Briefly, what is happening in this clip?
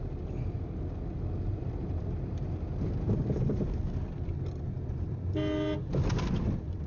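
Steady engine and tyre rumble heard from inside a moving car.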